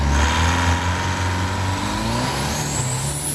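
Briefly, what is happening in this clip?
Twin-turbocharged car engine of a longtail racing boat revving up hard as the boat accelerates.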